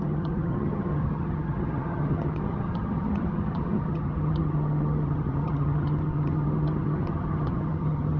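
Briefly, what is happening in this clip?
Volkswagen Golf's 1.5 TSI four-cylinder petrol engine and tyre noise heard from inside the cabin at motorway speed.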